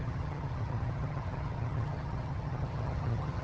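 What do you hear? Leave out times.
Steady engine and road noise of a lorry on the move: a constant low rumble under an even hiss.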